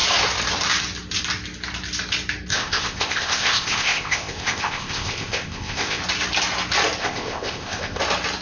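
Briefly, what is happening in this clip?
Plastic Oreo cookie package crinkling in irregular crackles as it is handled and opened by hand.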